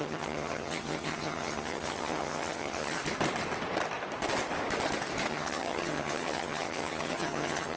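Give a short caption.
Consumer New Year's fireworks: many rockets and aerial bursts going off at once, their bangs and crackles overlapping into a continuous barrage with no break.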